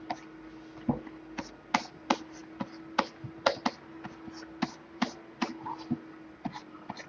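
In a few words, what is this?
computer clicks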